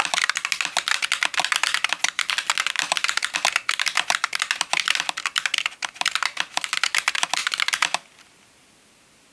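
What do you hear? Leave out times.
Continuous typing on a Royal Kludge RK Round mechanical keyboard with stock pre-lubed RK Pink switches and round typewriter-style keycaps: a dense, quick clatter of key presses.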